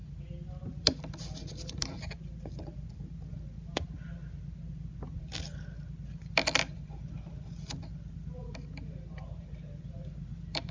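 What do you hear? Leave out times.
Scattered light clicks and taps.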